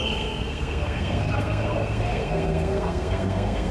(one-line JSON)
{"title": "Taipei, Taiwan - Intersection", "date": "2012-01-08 21:07:00", "description": "Intersection, Rode NT4+Zoom H4n", "latitude": "25.04", "longitude": "121.52", "altitude": "18", "timezone": "Asia/Taipei"}